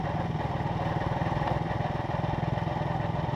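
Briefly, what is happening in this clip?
Quarter midget race car's small single-cylinder engine heard from on board, running steadily at low speed.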